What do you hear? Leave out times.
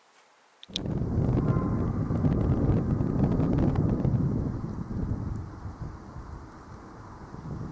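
Wind buffeting the microphone.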